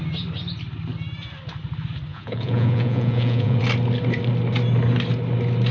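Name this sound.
engine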